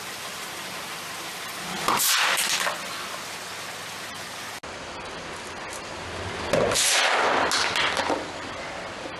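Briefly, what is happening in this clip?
An aerosol foam spray can bursting under a car tyre.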